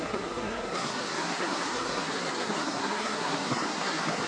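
Small mountain stream rushing steadily over rocks and riffles.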